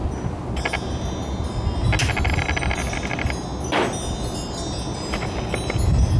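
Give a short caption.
Wind chimes ringing, several metal tones sounding together in clusters.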